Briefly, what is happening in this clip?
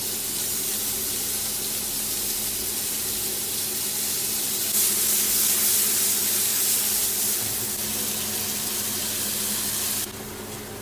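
Oil sizzling in a frying pan as lime leaves and stink beans are stir-fried with a wooden spatula.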